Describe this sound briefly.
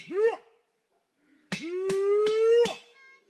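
Loud howler-monkey calls.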